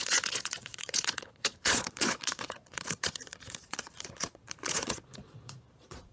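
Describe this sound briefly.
Foil wrapper of a Panini Prizm Draft Picks football card pack being torn open and crinkled by hand.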